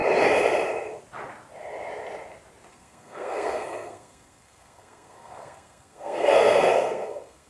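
A man breathing slowly and audibly while holding a yoga pose. There are about five breaths, with the loudest near the start and about six and a half seconds in.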